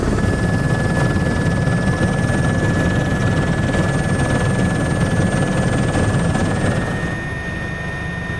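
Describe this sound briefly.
Helicopter engine and rotor noise heard from on board: a steady, dense low running sound with a thin high whine.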